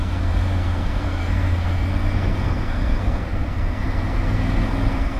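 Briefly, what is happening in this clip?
Motorcycle engine running steadily as the bike rides along at low speed, heard from on the bike itself, with a constant low hum.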